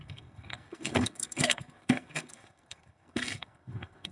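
Carrera Hellcat mountain bike rattling over rough trail, with irregular knocks and clatter from the bike as it is ridden.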